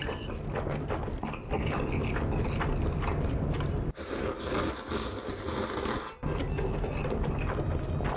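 Close-miked slurping and chewing of spicy stir-fried instant ramen noodles, with many small wet clicks and a long, loud slurp about three and a half seconds in.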